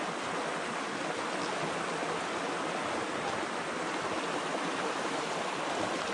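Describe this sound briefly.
Small rocky creek running over stones and riffles: a steady rush of flowing water.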